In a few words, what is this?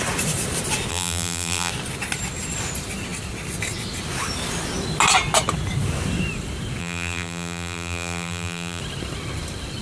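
water pouring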